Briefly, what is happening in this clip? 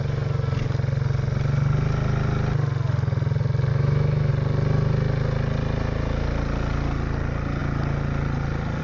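Quad bike engine running steadily under way, heard close up from a camera on the bike's front rack.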